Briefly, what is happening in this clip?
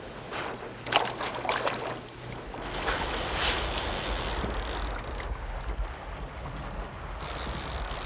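A hooked trout thrashing and splashing at the surface as it fights the fly line, in several irregular bursts of splashing over the steady rush of the stream.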